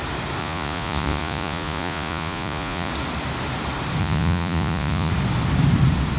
Soundscapes > Nature
STORM-Samsung Galaxy Smartphone, CU Rainshower, Thunder Rumble, Then Booms Nicholas Judy TDC
A rainshower with thunder rumbles, then one thunder boom.
rainshower, thunder, boom, rumble